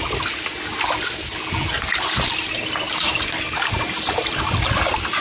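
Small, scattered splashes and sloshing of shallow water as bare feet wade and hands grope through a flooded rice paddy.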